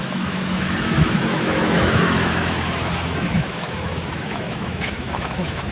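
A distant engine hum that swells to its loudest about two seconds in and then fades, with a thin steady high tone throughout.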